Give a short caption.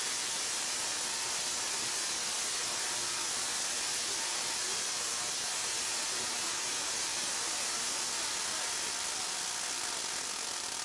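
Tesla coil of about 500,000 volts firing continuously, its spark streamers arcing through the air with a steady, loud hissing crackle.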